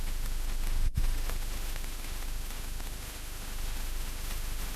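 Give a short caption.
Steady hiss with a low hum underneath.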